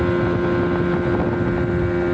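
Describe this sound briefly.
Yamaha 15 hp outboard motor running steadily at speed on a test run, a constant even drone. Water and wind rush past the hull throughout.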